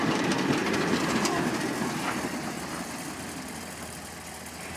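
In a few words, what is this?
diesel rail vehicle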